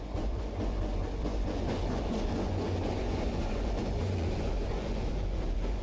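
EMD diesel locomotive passing close by, its engine and wheels loud and steady.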